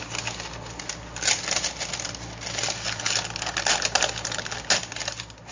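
Tissue paper rustling and crinkling as hands unfold it inside a cardboard gift box: a dense, uneven run of small crackles.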